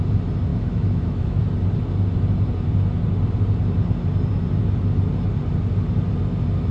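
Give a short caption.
A steady, low engine hum that holds an even pitch and level throughout.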